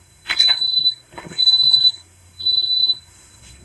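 Instant Pot Ultra electric pressure cooker beeping three times, steady high-pitched beeps about half a second long and a second apart, after being set to sauté; the beeps signal that the program is starting to heat.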